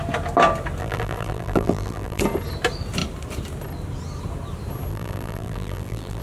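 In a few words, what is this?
cooking pot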